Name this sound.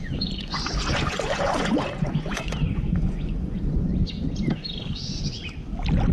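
kayak water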